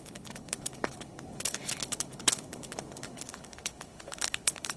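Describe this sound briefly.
Wood campfire crackling, with many sharp pops and snaps at irregular intervals.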